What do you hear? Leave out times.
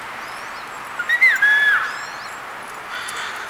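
Open-air park ambience with short, high, wavering calls here and there.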